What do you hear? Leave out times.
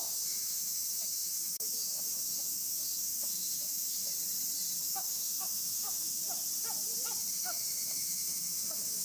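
Cicadas droning in a steady, high hiss.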